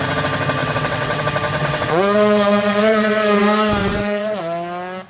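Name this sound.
motorcycle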